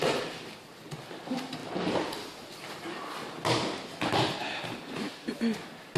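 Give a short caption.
Bodies slapping and thudding onto padded mats as aikido attackers take breakfalls from throws. There are several sharp impacts.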